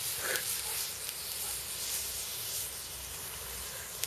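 An incendiary reaction burning down after its peak, giving a steady hiss, with a single sharp crack just after four seconds.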